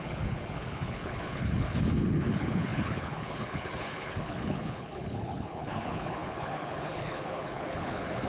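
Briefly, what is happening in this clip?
Jet engines of a Boeing 737-800 (CFM56-7B turbofans) running at low power as the airliner rolls along the runway after landing. Repeated gusts of wind buffet the microphone and are the loudest peaks.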